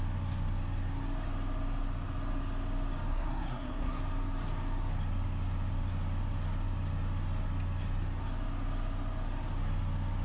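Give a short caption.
John Deere tractor engine running steadily under load, heard from inside the cab, with a strong, even low hum. The tractor is pulling a lime spreader up a steep slope.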